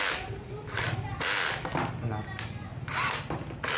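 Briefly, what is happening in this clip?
Makita DF331D 10.8 V cordless drill driver running in about a dozen short trigger bursts while a bit is fitted into its keyless chuck, the chuck spinning briefly each time.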